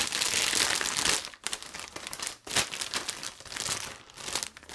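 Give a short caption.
Disposable plastic piping bag crinkling and rustling as it is handled and filled with spoonfuls of meringue, with a few knocks of a spoon against a stainless steel mixing bowl.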